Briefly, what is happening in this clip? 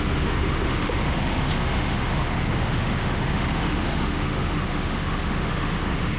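2014 Ford Mustang with stock exhaust idling steadily, growing slightly fainter.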